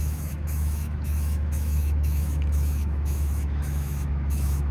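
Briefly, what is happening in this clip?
Aerosol spray paint can hissing steadily in light passes, laying a base coat on a rifle, over a steady low hum.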